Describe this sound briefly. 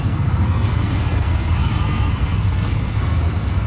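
Road and engine noise heard from inside an open-sided auto-rickshaw in heavy traffic: a steady loud rumble with car and motorbike horns honking now and then.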